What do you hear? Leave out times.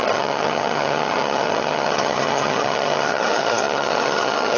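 Tractor engine driving a Kobashi rotary tiller as its spinning blades churn the soil, a loud steady mechanical run.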